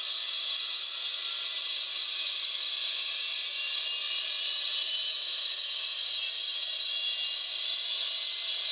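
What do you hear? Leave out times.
Recorded DC-9 jet engine sound played from an MP3 player through small two-and-a-half-inch PC speakers inside a model airliner's fuselage: a steady whine over hiss.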